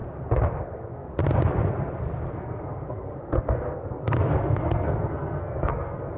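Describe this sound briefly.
Aerial firework shells bursting one after another, each a sharp boom with a long rolling echo.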